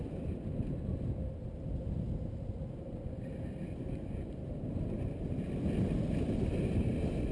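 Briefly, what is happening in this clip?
A GS adventure motorcycle riding along, its engine and tyres making a steady low rumble under wind rushing over the microphone.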